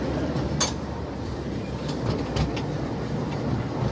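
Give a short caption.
Carriage of a 12¼-inch gauge miniature steam railway running along the track: a steady rumble of wheels on rail, with sharp clicks at irregular intervals.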